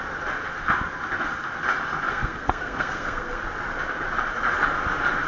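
A Maxwell Waltzer car spinning and rolling round its undulating track, heard from on board: a steady rolling noise with a few sharp knocks.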